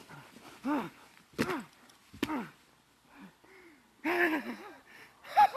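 A person whimpering in distress: about six short, breathy voiced cries, each sliding up and then down in pitch, between gasping breaths.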